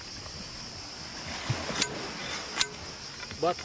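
Cicadas buzzing steadily in one high band, with two sharp knocks a little under a second apart in the middle: a beach umbrella's pole being forced down into pebbly sand and striking stones beneath it.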